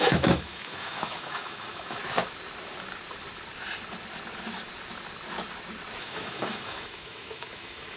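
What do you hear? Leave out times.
Liquid nitrogen boiling in a glass dish around a YBCO bulk superconductor.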